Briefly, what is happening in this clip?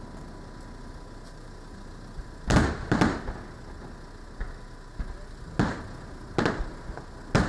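Aerial firework shells bursting in an irregular series of sharp bangs, each with a short echoing tail.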